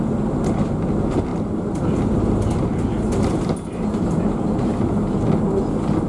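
Double-decker bus driving, heard from inside on the upper deck: a steady low engine and road rumble with light rattles and clicks from the bodywork.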